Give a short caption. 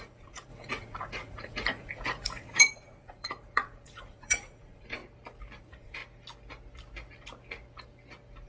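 Close-miked eating: a spoon clinking and scraping in a ceramic bowl of soybean-sprout rice, chopsticks on crunchy radish salad, and chewing, as many small irregular clicks and ticks.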